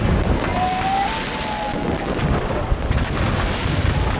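Fireworks display going off without pause: a dense, continuous run of bangs, pops and crackle.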